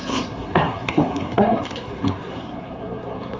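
Tableware knocking and clinking on a tabletop: several sharp knocks in the first half, the loudest about one and a half seconds in, then it settles to a low room hum.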